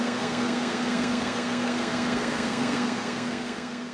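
A steady hiss with a constant low hum, like a fan or air-conditioning unit running, starting suddenly and fading out near the end.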